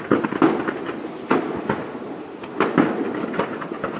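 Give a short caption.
Fireworks display.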